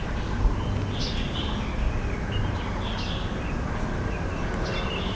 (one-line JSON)
{"title": "Ln., Longxing 3rd St., Bali Dist., New Taipei City - Birds sound", "date": "2012-04-09 06:01:00", "description": "Birds singing, Traffic Sound\nBinaural recordings, Sony PCM D50 +Soundman OKM II", "latitude": "25.13", "longitude": "121.45", "altitude": "37", "timezone": "Asia/Taipei"}